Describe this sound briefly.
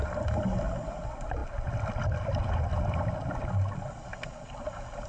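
Underwater sound picked up by a camera in a waterproof housing during a scuba dive.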